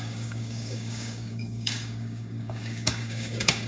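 Room tone with a steady low hum, and two brief clicks about three seconds in and shortly before the end.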